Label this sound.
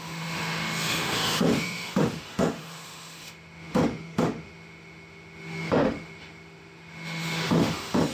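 table saw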